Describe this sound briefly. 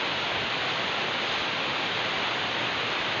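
A steady, loud rushing hiss that never changes or breaks.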